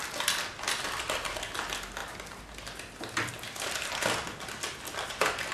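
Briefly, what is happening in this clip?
A small paper packet being handled and torn at by hand: irregular crinkling, crackling and scattered ticks.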